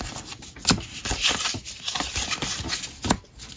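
Baseball cards being handled and sorted: quiet sliding and rustling of card stock, with a few light clicks as cards are set down, one about half a second in and another near the end.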